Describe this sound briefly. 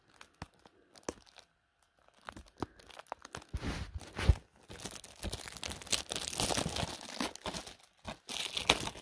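Packaging being handled close to the microphone.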